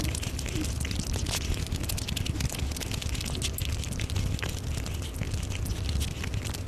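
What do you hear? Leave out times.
Close-miked chewing and wet mouth sounds of a person eating a mouthful of chicken curry and rice by hand: a dense run of small wet clicks and smacks over a low steady rumble.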